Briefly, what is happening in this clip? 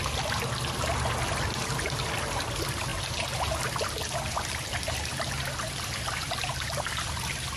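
Tiered stone courtyard fountain running, water trickling and splashing steadily into its basin, over a steady low rumble.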